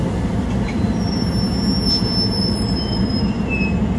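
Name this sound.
passenger train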